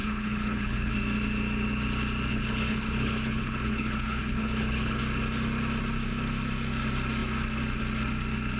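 Motorcycle engine drone at a steady highway cruise, holding one pitch with no revving, under steady wind and road noise.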